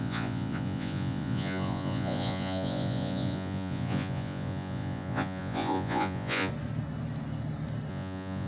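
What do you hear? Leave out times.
Water sloshing and pouring as raw rice is rinsed in a plastic container and poured with its water into a rice cooker's pot, over a steady low hum.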